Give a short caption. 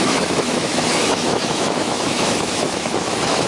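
Motorboat under way: steady wind buffeting the microphone over the rush of water along the hull and engine noise.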